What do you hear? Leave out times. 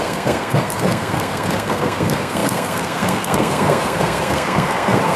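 Steady hiss of rain, with an Alstom Citadis Dualis tram-train approaching and pulling into the platform.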